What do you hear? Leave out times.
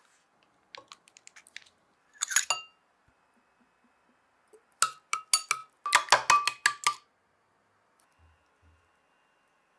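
Scattered short clinks and taps of kitchen utensils and dishes.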